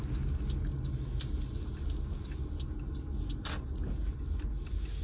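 A car's engine and tyre noise heard from inside the cabin while driving: a steady low rumble with a few light clicks or rattles, the sharpest about three and a half seconds in.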